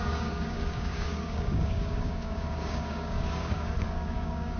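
Steady low rumble of wind on the microphone.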